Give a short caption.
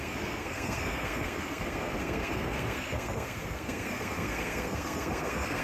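Passenger train running at speed between stations, heard from on board: a loud, steady rumble and rush of noise with many small rattles from the wheels and carriage.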